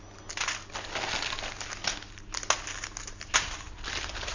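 Small clear plastic bags of diamond-painting drills crinkling and rustling as they are handled and sorted by hand, with a few sharper crackles.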